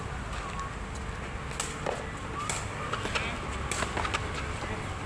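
Sepak takraw ball being kicked and headed in a rally: a handful of sharp slaps at irregular intervals from about one and a half seconds in, over a low steady background.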